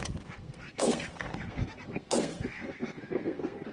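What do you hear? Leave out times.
A flock of barnacle geese calling with many short, yapping honks.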